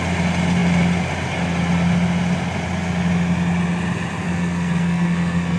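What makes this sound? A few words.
combine harvester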